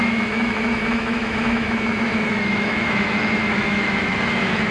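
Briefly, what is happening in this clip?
TBS Discovery Pro quadcopter's electric motors and propellers buzzing.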